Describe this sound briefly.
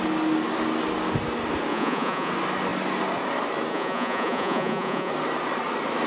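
Sanitaire SC679J upright commercial vacuum cleaner, fitted with a Vibra-Groomer II brush roll, running steadily as it is pushed over carpet, with a thin high whine over the motor and airflow noise.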